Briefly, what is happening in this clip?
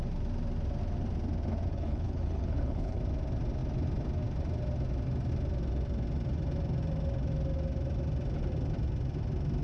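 The 180 hp Lycoming O-360 four-cylinder engine and propeller of a Vans RV-6A, heard in the cockpit and running steadily on final approach.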